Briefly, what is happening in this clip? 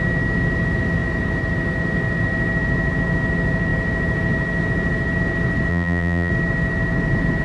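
Tour helicopter in steady cruise, heard from inside the cabin: a constant drone of engine and rotor with a steady high whine over a low hum.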